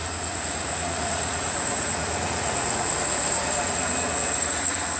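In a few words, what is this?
diesel locomotive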